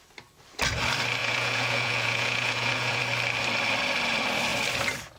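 Metal lathe starting up and running with a steady hum and a high whine, its spindle carrying a newly fitted bicycle-type disc brake. About four and a half seconds in it is switched off and the disc caliper brakes it, so it stops quickly.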